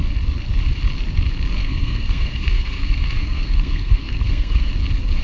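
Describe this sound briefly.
Steady wind noise on the microphone of a mountain bike rider's camera, mixed with the road noise of the bike rolling over a gravel road.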